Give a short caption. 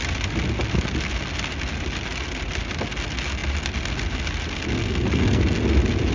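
Steady rain falling on a car's windscreen and roof, heard from inside the moving car over the low rumble of tyres on the wet road.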